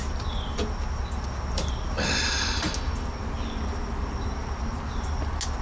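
Handling noise from a phone stand being adjusted: a few light clicks and a short rustling scrape about two seconds in, over a low steady hum.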